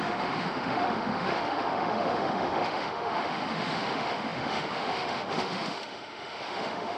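Airflow rushing over the camera microphone of a paraglider in flight, a loud steady rush with a few faint knocks. It eases briefly about five and a half seconds in.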